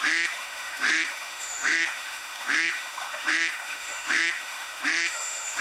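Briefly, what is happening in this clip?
Goose honking.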